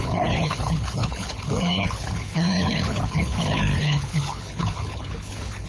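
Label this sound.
pig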